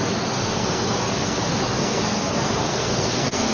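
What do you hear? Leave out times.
Steady hiss of compressed air through a gravity-feed spray gun laying clear coat, over the even hum of the paint booth's ventilation.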